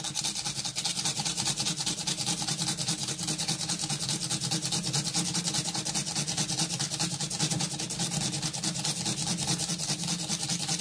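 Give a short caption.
A motor or engine running steadily, a constant drone with a fast even pulse.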